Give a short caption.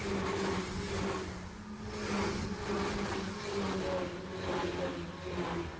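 Tokyu Den-en-toshi Line electric train passing close by at speed.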